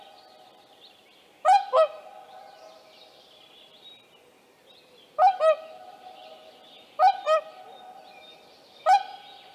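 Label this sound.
swan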